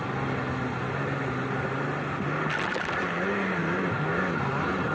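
Kawasaki SXi Pro jet ski's two-stroke engine running steadily on the water, with a short loud splash of water about two and a half seconds in as the ski leans hard over. After that the engine pitch wavers up and down.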